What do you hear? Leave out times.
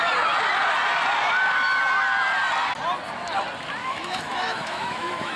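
Football crowd in the stands cheering and yelling, many voices overlapping with no words standing out.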